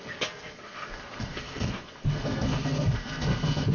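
A person dancing on a room floor: a couple of soft knocks, then from about halfway a low rumble of feet shuffling back and forth, with a thud near the end.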